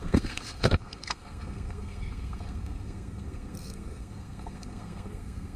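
Steady low wind rumble on a body-worn camera's microphone, with a few sharp clicks and knocks in the first second from handling the fishing rod and reel.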